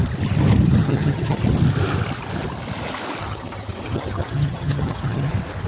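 Wind buffeting the microphone in gusts, with small waves lapping on a pebble shore; the wind lulls briefly about halfway through.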